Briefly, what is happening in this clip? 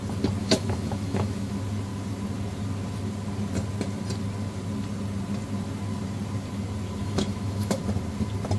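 A metal spoon clicking and knocking at irregular intervals as chili sauce is dug out of a nearly empty bottle and tapped into a pan, over a steady low hum.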